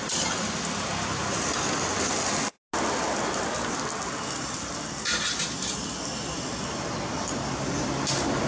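Omelet frying in oil in a pan, a steady sizzle with occasional crackles. The sound cuts out for a moment about two and a half seconds in.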